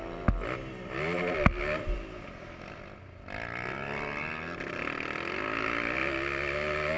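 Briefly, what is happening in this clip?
Motocross bike engine heard from onboard, revving up and easing off again and again as the throttle is opened and closed.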